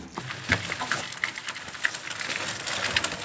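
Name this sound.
drill and ratchet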